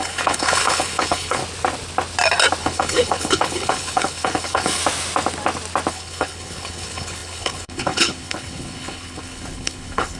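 Wok of dried red chillies heating in water over a wood-fired clay stove: many small sharp pops and crackles, thick for most of the time and thinning out near the end.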